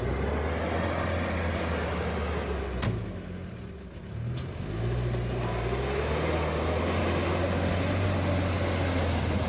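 UAZ Bukhanka van's engine running hard under load as it churns through deep mud and meltwater. A sharp click about two and a half seconds in, then the revs sag briefly and climb again, held high to the end.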